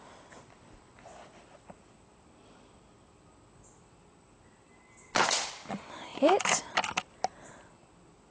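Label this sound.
air rifle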